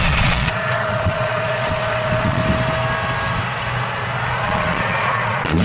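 M1A2 Abrams tank engine running as the tank drives, cut off under half a second in by a quieter hum with a steady whine from tanks standing in line. Near the end a tank's main gun fires one loud shot that rings on after it.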